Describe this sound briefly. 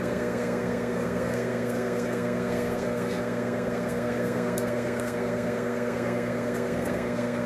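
Steady mechanical hum, with faint, scattered wet clicks of chewing as a cheeseburger and fries are eaten.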